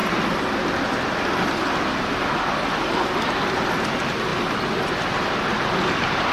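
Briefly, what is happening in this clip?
Ride-on miniature train running along its track: a steady rumble and clatter of the wheels and cars.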